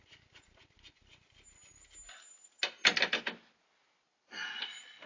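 Socket ratchet clicking as the steering wheel's centre nut is tightened, with faint quick clicks at first and a louder run of rapid clicks about three seconds in.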